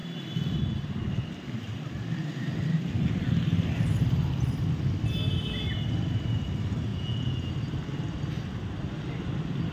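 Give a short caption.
Road traffic with motorcycles and scooters passing, engines running.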